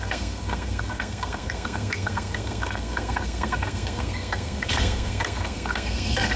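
A spoon stirring taco seasoning into water in a small glass, clinking lightly against the glass in quick, irregular ticks, with a couple of louder clinks near the end.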